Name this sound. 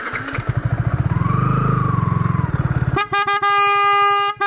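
motorcycle horn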